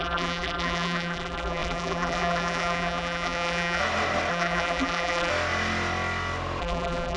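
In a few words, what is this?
vibratory pile driver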